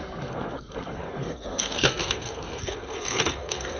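Clear plastic packaging crinkling and crackling as it is handled and pulled open, with a few sharper crackles partway through.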